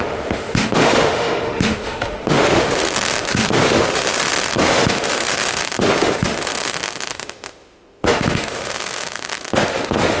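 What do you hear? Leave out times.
A Pyro Demon 'Exit Strategy' 500-gram, 34-shot fan cake firing.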